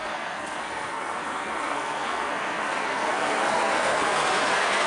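Road traffic going by: the tyre and road noise of a passing vehicle swelling steadily louder as it approaches.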